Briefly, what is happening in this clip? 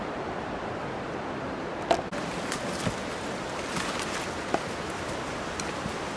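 Steady rushing of a waterfall.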